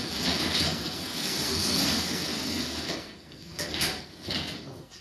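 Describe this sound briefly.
Sectional overhead garage door rolling down its steel tracks, shutting under its own weight after being let go.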